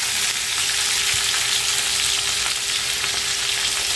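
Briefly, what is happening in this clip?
Raw shrimp hitting hot oil with garlic in a frying pan: a loud sizzle bursts up at once and keeps hissing as they fry.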